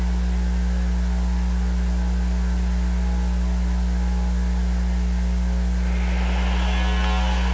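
Steady low electrical mains hum with faint hiss; a soft hissing noise swells slightly near the end.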